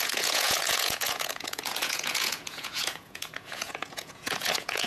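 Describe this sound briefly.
Foil sachet and plastic packaging crinkling as they are handled and opened, in two long stretches of rapid crackle with short pauses between them.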